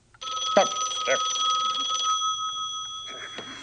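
A telephone ringing: one long, steady ring that starts about half a second in and weakens over the second half, with a couple of brief voice sounds over it.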